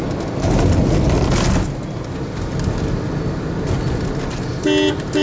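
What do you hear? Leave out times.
City road traffic heard from a moving car: a steady low rumble of engine and road noise.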